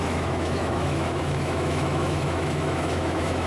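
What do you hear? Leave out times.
Botchan Ressha, Iyotetsu's diesel-powered replica steam tram, running on street tram rails: a steady low engine drone with wheel and rail noise.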